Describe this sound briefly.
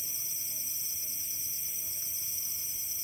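Steady, high-pitched chorus of night insects such as crickets, with no other sound.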